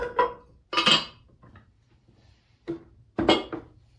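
Ironstone china clinking and knocking as a teapot's lid and body are handled and set down on a table: two quick clinks, a louder clatter about a second in, then a knock and another clatter near the end.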